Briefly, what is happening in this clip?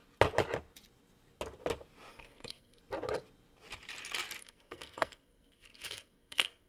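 LEGO bricks being pulled apart and handled: irregular plastic clicks and snaps with rustling of loose parts.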